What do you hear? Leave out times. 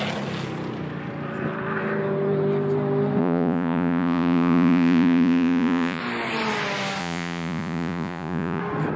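Cars lapping a race track, several engine notes overlapping and rising and falling as the drivers accelerate, shift and lift off.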